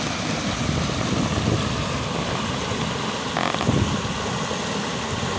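Mountain stream rushing over rock in a small cascade: a steady noise of running, splashing water.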